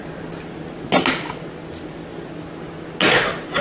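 Short clicks of a fork against glass and china dishes while eating: one about a second in, then two close together near the end.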